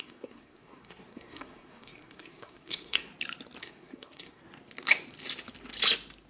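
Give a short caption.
Close-miked chewing and wet mouth sounds of a person eating mutton curry and rice by hand, with irregular smacks and clicks throughout.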